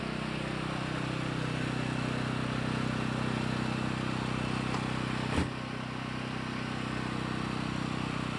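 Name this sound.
generator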